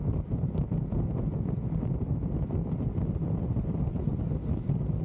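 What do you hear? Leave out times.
Wind rushing and buffeting over the microphone of a Triumph Tiger motorcycle on the move, with a steady low hum of the bike underneath.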